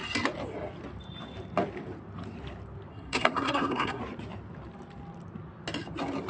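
Flat metal spatula stirring thick chicken curry in a metal pot, scraping along the pot with a handful of sharp clinks where it knocks the sides.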